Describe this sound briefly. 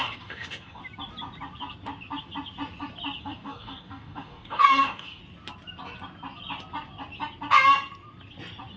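Domestic hens clucking in a steady run of quick, soft notes, with about five louder calls breaking through. The hens are restless, looking for a free nest site to lay.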